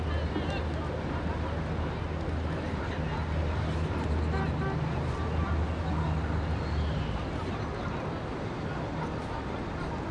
Yungay, Valdivia, Los Ríos, Chili - AMB VALDIVIA HARBOUR LARGE SEA LIONS BIRDS BOAT WET TRAFFIC FAR MS MKH MATRICED
This is a recording of the harbour located in Valdivia. I used Sennheiser MS microphones (MKH8050 MKH30) and a Sound Devices 633.